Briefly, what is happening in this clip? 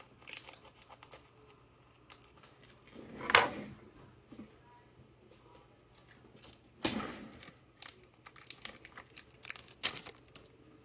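Foil trading card pack wrapper crinkling and being torn open, with many small clicks and rustles of cards being handled.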